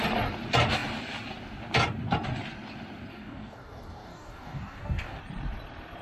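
Tractor loader running, with a noisy clatter at the start and two sharp knocks about a half and one and a half seconds in as used tires drop from the grapple onto the tarped silage pile; a few dull low thuds near the end.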